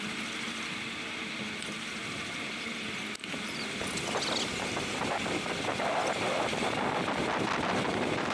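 Wind buffeting the microphone of a camera on a moving bicycle, with riding noise from the bike. It is fairly even for the first few seconds, with a single sharp click about three and a half seconds in, then the gusts surge unevenly and grow louder toward the end.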